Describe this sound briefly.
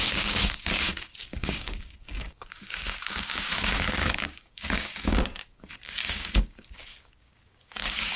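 A plastic knife cutting through a slime-soaked melamine sponge with a crisp wax coating: dense crackling and crunching as the brittle wax shell breaks. It comes in several strokes with brief pauses between them.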